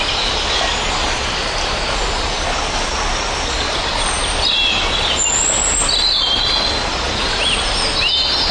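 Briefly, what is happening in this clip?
Birds chirping and calling in scattered bunches over the steady rush of a rocky stream flowing.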